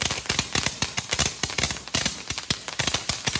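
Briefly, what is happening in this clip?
A consumer firework cake of several hundred shots firing in rapid succession.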